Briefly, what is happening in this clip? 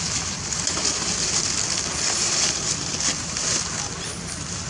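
Steady high-pitched insect chorus of outdoor forest ambience.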